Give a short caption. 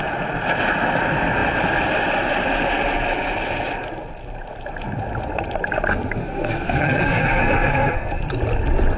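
Muffled underwater rushing and gurgling heard through a camera's waterproof housing, jumping abruptly in level several times.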